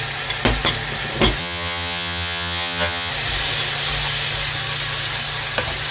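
Egg noodles, beef and mushrooms sizzling steadily in a nonstick frying pan as they are stir-fried. A wooden spatula knocks sharply against the pan three times in the first second and a half, with a couple of lighter taps later.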